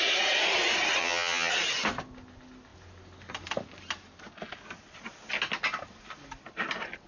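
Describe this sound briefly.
Scoring wheel of a manual rail tile cutter running along porcelain stoneware tile.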